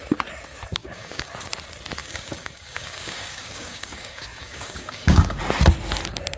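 Handling noise from a phone being carried: scattered small clicks and crackle, then loud bumps near the end as the microphone is knocked and covered.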